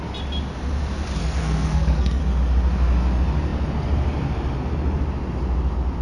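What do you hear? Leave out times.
Roadside traffic with trucks and cars going by.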